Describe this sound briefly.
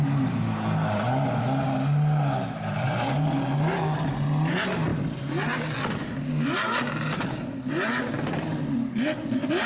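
Lamborghini Aventador SVJ's V12 revved hard in quick repeated blips, with sharp cracks between them.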